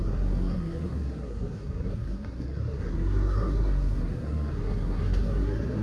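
Steady low engine and road rumble heard from inside the cab of a moving truck.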